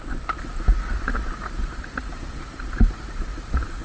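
Scattered dull thumps and rustling in grass, the loudest about three seconds in, with the dirt bike's engine not running.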